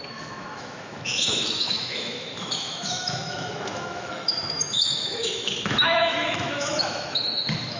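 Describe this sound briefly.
Basketball being dribbled on a hardwood gym floor, with many short, high sneaker squeaks from players cutting and stopping, echoing in a large hall.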